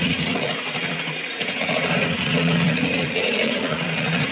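Electric hand mixer running at its lowest speed, its beaters blending oil into whipped egg-and-sugar sponge-cake batter in a steel bowl. The motor makes a steady hum.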